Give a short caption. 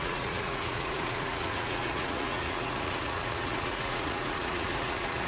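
Lagoon 42 catamaran's inboard diesel engine idling steadily, heard through its open engine-compartment hatch.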